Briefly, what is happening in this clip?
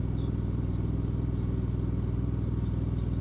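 Argo amphibious ATV's engine running under load.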